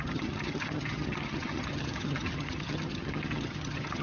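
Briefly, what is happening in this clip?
Bicycle tyres rolling over a gravel path: a steady crunching crackle of many small clicks over a low rumble.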